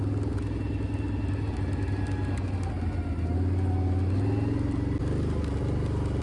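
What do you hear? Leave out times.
Quad bike engine running steadily as it drives across a field, its pitch rising and falling with speed. A border collie riding on it snaps its jaws shut now and then, heard as short sharp clicks over the engine.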